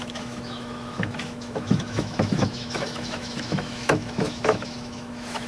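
Hard plastic air intake duct being handled and worked back into place on the engine: scattered light clicks and knocks of plastic, over a faint steady hum.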